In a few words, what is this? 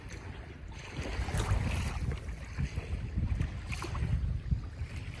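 wind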